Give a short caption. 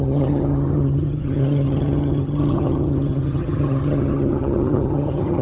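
Twin-turbo Ford Boss 302 V8 running with the hood up and being revved, its pitch climbing and falling several times between lower stretches near idle.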